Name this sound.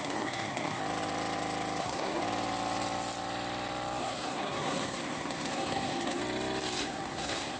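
brush cutter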